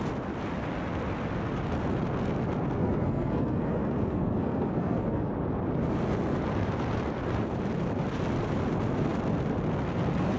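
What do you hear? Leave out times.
Wind noise from the airflow of paraglider flight buffeting the camera microphone.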